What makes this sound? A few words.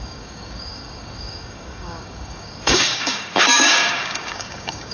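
air rifle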